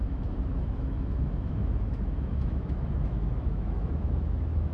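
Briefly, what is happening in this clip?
Steady city road traffic: a continuous rumble of motor vehicles running along a street.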